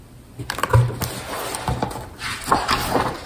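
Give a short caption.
Pages of a large hardcover picture book being turned by hand.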